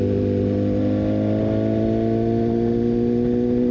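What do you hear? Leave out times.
2018 BMW S1000R's inline-four engine through a full Akrapovic exhaust, pulling in gear with its pitch climbing steadily.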